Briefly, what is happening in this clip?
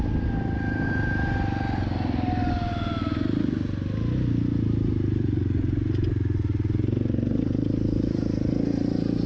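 Apollo 250RX dirt bike engine running steadily while being ridden.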